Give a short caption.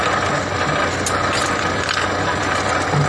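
Steady mechanical drone, like an engine idling in the background, with a few faint clicks.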